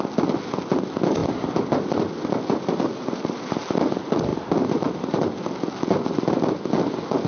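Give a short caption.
Fireworks display heard from close range.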